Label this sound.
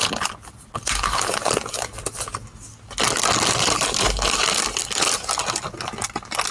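plastic bag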